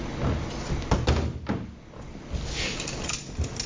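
A few sharp clicks and knocks, with a short rasp near the end, from a boat's mechanical steering wheel and push-pull steering cable being worked by hand.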